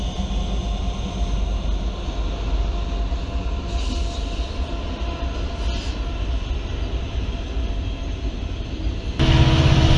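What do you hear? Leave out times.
Norfolk Southern diesel freight locomotives passing.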